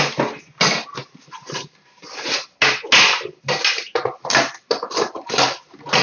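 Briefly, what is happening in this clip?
A cellophane-wrapped trading card box being torn open by hand, with the tin inside pulled out and handled: a dense, irregular run of loud plastic crinkling, tearing and cardboard scraping.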